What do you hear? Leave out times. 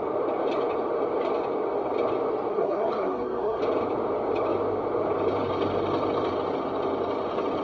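Sound-fitted O gauge model of a Class 33 diesel locomotive.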